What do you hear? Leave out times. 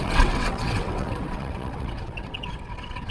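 Wind noise on the microphone and tyre rumble from a road bike coasting downhill on rough, cracked asphalt, with frequent small knocks and rattles from bumps in the road.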